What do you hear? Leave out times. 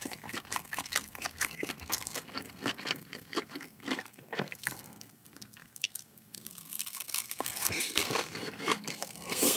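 Close-miked mukbang eating: a few loud slurps of chewy spicy jjolmyeon noodles, with steady wet chewing and small mouth clicks in between.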